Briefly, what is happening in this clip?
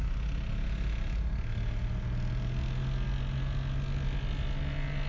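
Steady rumble of a car driving along a road, heard from inside the cabin, with a couple of brief whooshes.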